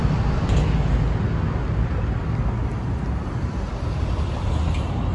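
Wind buffeting the microphone: a steady, uneven low rumble, with a faint click about half a second in.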